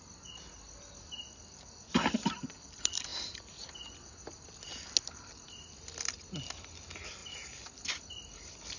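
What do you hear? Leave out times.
Crickets and other insects chirp steadily, in short evenly spaced chirps over a high drone. Scattered sharp cracks and clicks come through, the sound of crab shell being cracked and picked apart while eating.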